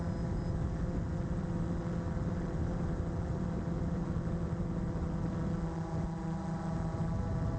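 Motor and propeller of a 3DX8 RC flying wing, heard loud and close from its onboard camera: a steady droning whine whose pitch rises near the end.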